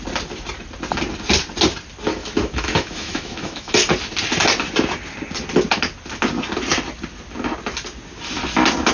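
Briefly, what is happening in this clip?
Fingernails scratching and picking at packing tape on a cardboard box, a run of irregular scrapes, taps and small tearing sounds.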